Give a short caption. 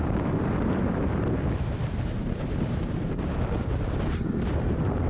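Loud, steady wind buffeting on the microphone from riding a Yamaha R15 motorcycle at about 100 to 118 km/h, with the bike's single-cylinder engine running underneath.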